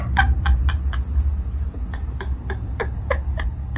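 A small dog yapping in a quick run of short, evenly spaced barks, about three a second.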